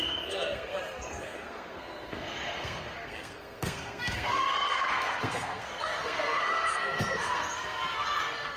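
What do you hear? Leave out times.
Volleyball being played in a large echoing gym.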